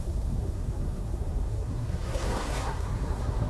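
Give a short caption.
Harbour ambience: water washing in three surges over a steady low rumble.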